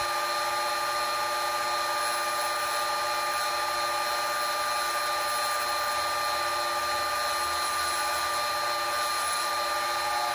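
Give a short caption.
Wet tile saw running with a steady high whine as its water-cooled diamond blade cuts a round glass bottle.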